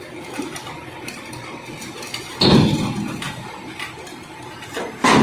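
Kobelco crawler excavator running steadily, with two heavy thuds about three seconds apart, the second a little louder, as the machine shifts and tips over the edge of the trailer.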